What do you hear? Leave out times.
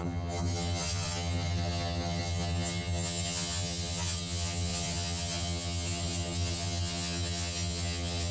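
Union Pacific diesel-electric freight locomotive rolling slowly past at close range: a steady deep engine rumble with the sound of wheels on the rails.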